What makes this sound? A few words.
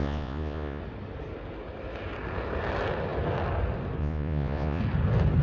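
jet engine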